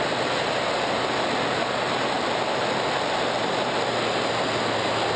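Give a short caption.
Bixler 3 foam RC plane in flight, heard from its onboard camera: steady wind rush over the camera mixed with the drone of its electric pusher motor and propeller.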